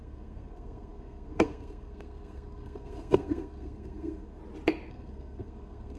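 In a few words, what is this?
knife cutting pumpkin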